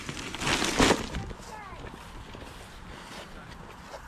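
A woven plastic shopping bag being handled as shoe boxes are packed into it: one loud rustle about a second in, then quieter, with faint voices in the background.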